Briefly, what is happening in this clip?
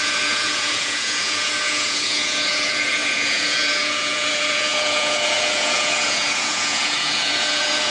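Multi-spindle CNC router cutting a wood-grain laminated panel: a steady spindle whine and cutting noise over the rush of dust extraction, with short high tones coming and going as the cutter works.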